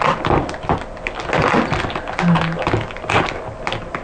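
Scissors snipping through plastic packing tape on a cardboard box, with the tape crinkling and tearing and irregular clicks and taps against the box.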